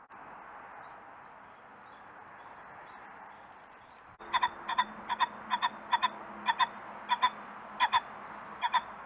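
Male common pheasant calling: a run of about eight short, sharp double notes, each pair a quick 'kok-kok', starting about halfway through and repeating every half second to a second, over a steady hiss.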